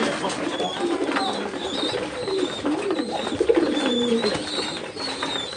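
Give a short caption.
Fancy pigeons cooing.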